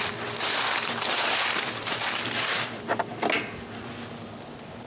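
Footsteps crunching through dry fallen leaves for a few seconds, then a few sharp knocks about three and a half seconds in as someone climbs onto a compact tractor, followed by a quieter stretch.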